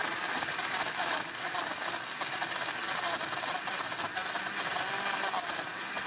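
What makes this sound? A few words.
blender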